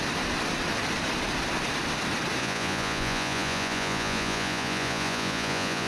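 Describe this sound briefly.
Steady, unbroken rush of the Brooks River's flowing water and falls.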